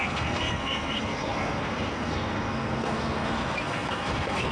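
Steady background noise of an indoor tennis hall between points, with a few faint ticks and short high squeaks.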